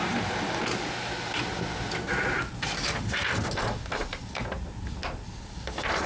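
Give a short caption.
Inkjet printer printing a page.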